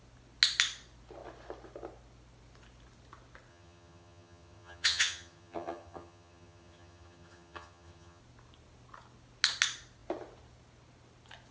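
A short, sharp click three times, about four to five seconds apart, each followed within a second by a dog taking a treat from the hand and chewing it briefly: the rhythm of marking and rewarding in dog training.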